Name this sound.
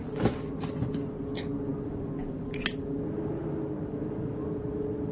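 footsteps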